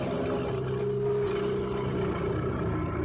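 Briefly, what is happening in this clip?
Lo-fi raw black metal or noise demo recording: a dense wall of heavily distorted guitar holding steady droning notes, shifting pitch a couple of times.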